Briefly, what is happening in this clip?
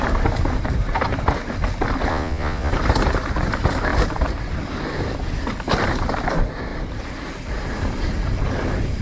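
Wind rushing over an action-camera microphone during a fast downhill run on a Commencal Meta AM 29 mountain bike, with its tyres rolling over dry dirt. Frequent clicks and rattles come from the bike over rough ground.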